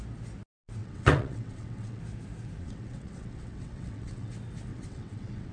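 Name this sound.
tabletop knock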